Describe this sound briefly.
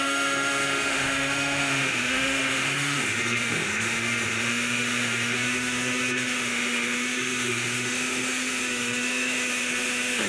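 Gas-powered string trimmer (weed eater) engine running.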